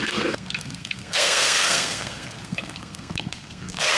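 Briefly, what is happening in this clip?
Mustard seeds and whole dried red chillies crackling and spitting in hot mustard oil.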